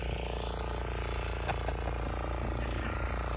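Petrol walk-behind rotary tiller (motor hoe) engine running steadily under load as it churns the garden soil.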